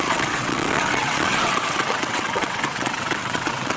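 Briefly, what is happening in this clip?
Trials motorcycle engine running at low, uneven revs as the bike is ridden over rocks.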